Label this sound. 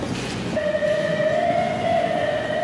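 musical note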